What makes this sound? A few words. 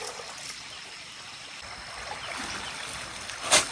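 water splashing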